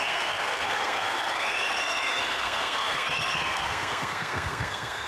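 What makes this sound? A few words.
audience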